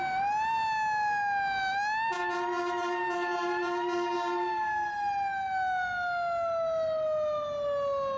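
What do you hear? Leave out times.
Fire engine siren wailing up and down.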